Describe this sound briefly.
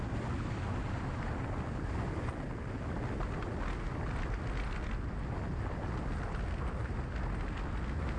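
Car driving along a road, heard as a loud, steady rumble of wind buffeting the microphone mixed with tyre and road noise.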